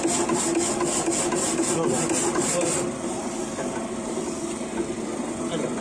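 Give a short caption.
Power hacksaw blade cutting a flat workpiece in rhythmic, evenly spaced strokes over a steady machine hum.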